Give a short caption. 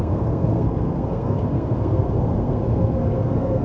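Steady road noise inside a car cruising at motorway speed: tyre noise and engine hum that change little throughout.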